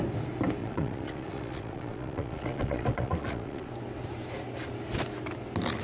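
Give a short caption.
Scattered light metallic clicks and knocks as the Sieg mini lathe's carriage is handled and adjusted on its bed, over a steady low hum.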